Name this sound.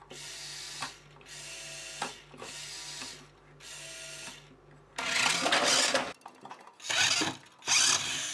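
RC car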